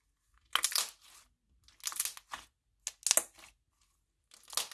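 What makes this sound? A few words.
slime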